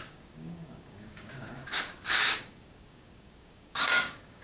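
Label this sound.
tool handling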